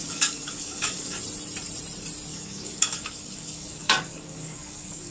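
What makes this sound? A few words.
frying food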